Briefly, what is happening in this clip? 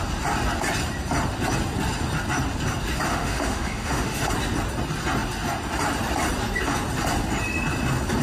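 Freight train wagons rolling past: a steady rumble of steel wheels on rail, broken by repeated sharp clicks as the wheelsets cross rail joints.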